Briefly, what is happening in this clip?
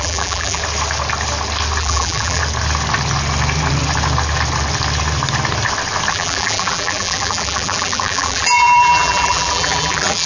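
Dal bubbling in a steel pot, with a steady seething and a few sharp pops.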